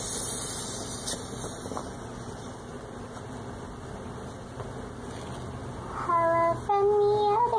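A brief hiss near the start, then a helium-raised voice singing or humming two held notes near the end, the second higher and longer, breaking into a wobble.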